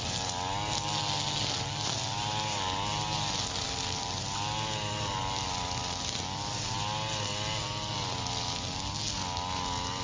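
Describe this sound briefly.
Gas string trimmer running while cutting tall, overgrown grass, its engine pitch wavering up and down as it is throttled, over a steady lower engine drone.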